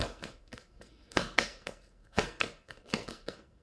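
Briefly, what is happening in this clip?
Oracle cards being handled and drawn from a deck: short clicks and taps of card edges in small clusters, a few at a time.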